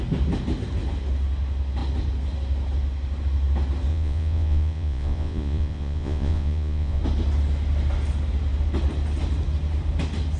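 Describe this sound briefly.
KiHa 147 diesel railcar under way, heard from inside the car: a steady low diesel engine drone with wheels clicking over rail joints at irregular intervals.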